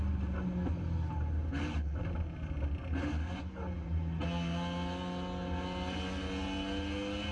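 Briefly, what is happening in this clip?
Spec RX-7 race car's rotary engine at racing speed.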